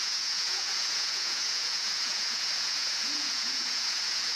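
Steady rush of fast water flowing down a wide concrete channel, with faint voices in the background about three seconds in.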